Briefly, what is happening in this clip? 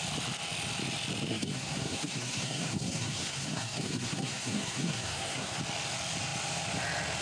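Electric sheep-shearing machine running steadily, its handpiece comb and cutter clipping through a sheep's fleece.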